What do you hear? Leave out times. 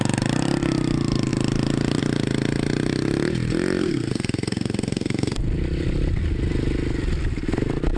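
Motorcycle engines running and revving over rough ground in a series of short cut-together clips, the pitch rising and falling with the throttle and jumping at each cut.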